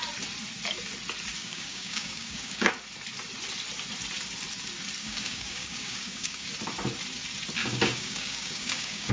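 Scotch fillet steak sizzling steadily in a frying pan, with a sharp knock about a third of the way in and a few softer clicks near the end.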